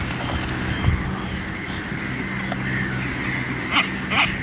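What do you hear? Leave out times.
Reed-marsh ambience with a steady background of distant birdsong and a low hum.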